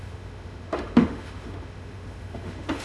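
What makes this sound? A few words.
plastic bins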